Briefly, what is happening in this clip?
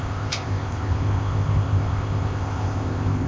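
Road traffic noise.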